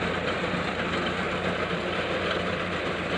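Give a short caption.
Swaraj tractor's diesel engine running steadily as the machine cuts through a standing sorghum crop.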